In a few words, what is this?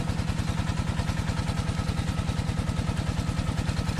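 diesel engine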